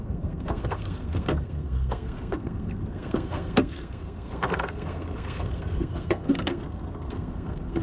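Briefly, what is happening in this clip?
A boat's motor idling with a steady low hum, with scattered knocks and clatter over it.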